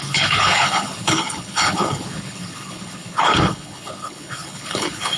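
Perforated steel skimmer scraping and knocking against a kadai and plate as fried onion pakoras are lifted out, several strokes with the loudest about three and a half seconds in, over a faint sizzle of pakoras frying in mustard oil.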